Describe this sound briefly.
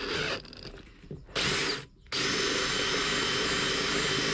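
Cordless drill spinning a 3/8-inch bit inside a hole in a plastic sprayer tank, shaving the sides of the hole.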